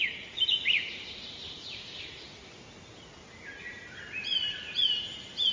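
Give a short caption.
Birdsong.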